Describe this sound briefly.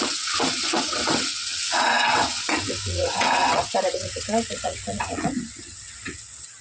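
Wooden spatula stirring and scraping fusilli pasta with vegetables around a large metal pan, over a steady sizzle of frying.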